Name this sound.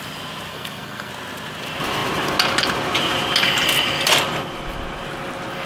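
fire engine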